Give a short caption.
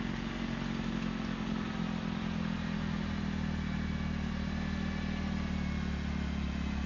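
John Deere 4052R compact tractor's diesel engine running steadily while driving a front-mounted Pronovost PXPL-80 snowblower as it clears snow.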